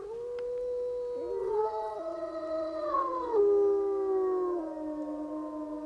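Gray wolves howling together: several long, overlapping howls held at different pitches, each sliding or stepping down in turn, loudest about three and a half seconds in.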